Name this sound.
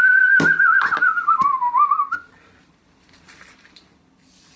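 whistling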